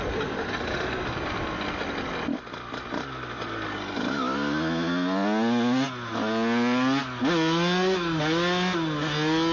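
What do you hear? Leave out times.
Honda CR125's two-stroke single-cylinder engine under way: revs hold.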